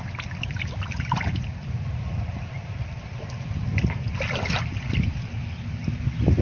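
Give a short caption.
Hands splashing and sloshing in shallow muddy water while grabbing fish, over a steady low rumble.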